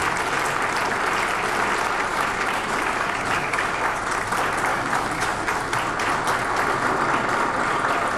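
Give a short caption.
Audience applauding, a dense crackle of many hands clapping.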